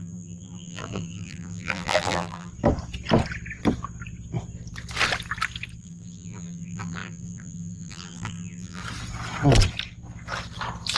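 Irregular wet splashes and sloshes of water, several short ones and a louder one near the end, over a steady high-pitched whine.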